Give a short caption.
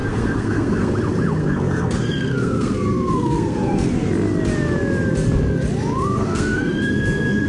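Police car siren behind the rider.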